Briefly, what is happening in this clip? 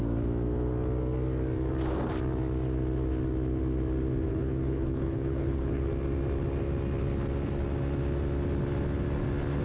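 Yamaha Aerox 155 scooter's single-cylinder four-stroke engine running through a JVT V3 aftermarket exhaust, cutting in abruptly.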